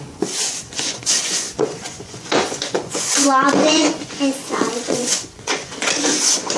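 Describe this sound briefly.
Cardboard and clear plastic toy packaging being opened and handled by hand: irregular rustling, crinkling and scraping with a few sharp clicks.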